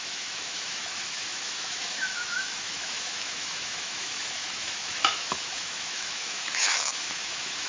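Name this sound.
campfire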